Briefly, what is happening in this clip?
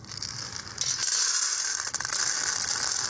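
Water poured from a steel pot into an aluminium pressure cooker.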